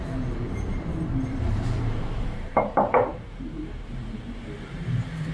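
Glazed ceramic lamp base set down on a tabletop: three quick knocks close together about three seconds in, over a low steady hum.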